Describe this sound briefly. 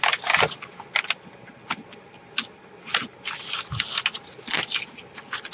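Masking tape pulled off its roll and crumpled notebook paper rustling and crinkling as the pages are pressed flat and turned, in irregular scratchy bursts.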